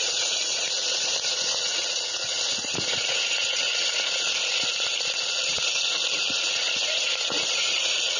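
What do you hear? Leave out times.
Hot oil sizzling and crackling around bay leaves and whole spices, with sharp spitting pops that die down to near quiet.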